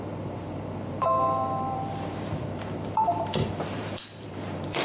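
Windows system chimes from a laptop's speaker: a ringing chime about a second in, then a short falling two-note chime, the kind Windows plays when a USB device is connected or removed. Sharp plastic clicks of a USB thumb drive being pulled out and handled follow near the end.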